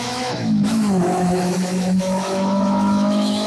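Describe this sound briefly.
Historic racing car's engine under hard acceleration uphill.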